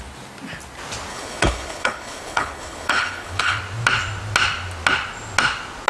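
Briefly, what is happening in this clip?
A hand tool striking wood. A few separate knocks come first.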